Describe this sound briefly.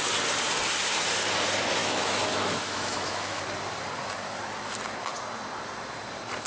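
A vehicle passing on the road.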